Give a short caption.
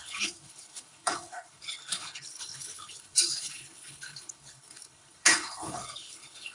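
A perforated steel slotted spoon stirs chicken pieces in oil and water in a steel karahi. The spoon knocks and scrapes against the pan several times.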